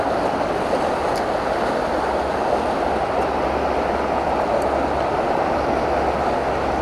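Steady rush of a fast, shallow river running over rocks and riffles.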